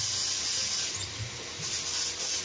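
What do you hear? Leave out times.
Wood being sawn close by.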